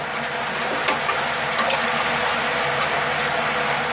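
Light scattered taps and rustles of a rubber toy frog being moved by hand on a wooden surface, over a steady background hiss.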